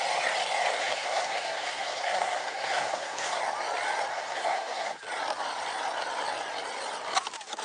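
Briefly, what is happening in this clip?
Hand-cranked ice auger drilling a hole in pond ice: a steady grinding scrape of the blades cutting through the ice.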